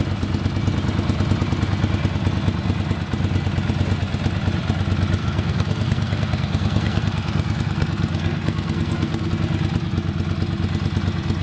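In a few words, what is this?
motorcycle engine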